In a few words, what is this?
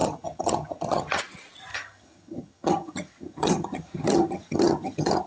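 scissors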